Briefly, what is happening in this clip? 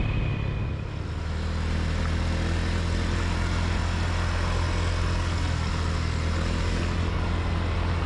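Vehicle engine and road noise, a steady low drone with overtones.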